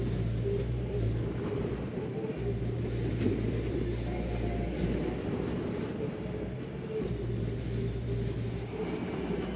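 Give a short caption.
Diesel engine of a tracked skid steer running steadily while grading a dirt trail, with the note and load shifting as it works.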